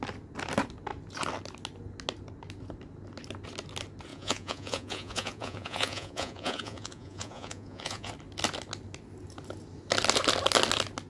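Crinkling and crackling of a plastic blind bag being handled and pulled open by hand, in many short rustles, with a louder, denser rustle for about a second near the end.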